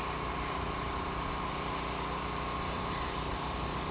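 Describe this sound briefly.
An engine running steadily throughout, with a constant low rumble and a steady whine that holds one pitch.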